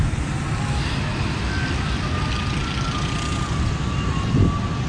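Steady low rumble of outdoor city background noise, with a few faint, short, high tones held briefly one after another through the middle.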